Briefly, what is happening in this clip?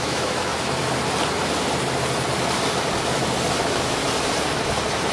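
Small motorboat's engine running steadily as it crosses the harbour, a low hum over a steady wash of harbour water and wind.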